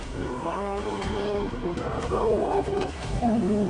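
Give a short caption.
Two Bengal tigers, one of them white, growling and roaring as they fight, a string of harsh calls that rise and fall with short breaks between them.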